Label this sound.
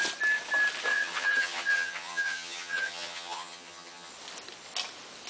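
bird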